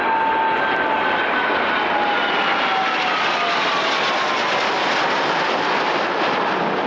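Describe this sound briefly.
Jet formation flypast: an RAF Airbus A330 Voyager with nine BAE Hawk T1 jets, a loud engine roar with a steady whine that drops in pitch as the formation passes overhead.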